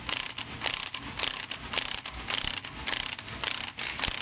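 Pneumatic air ratchet run in short repeated bursts, about three a second, driving the centre screw of a three-jaw puller to draw a wheel hub off its shaft.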